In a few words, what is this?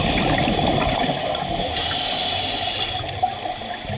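scuba regulator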